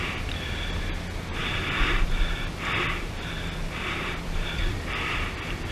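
A person breathing hard, with loud panting breaths about once a second, over a low steady hum.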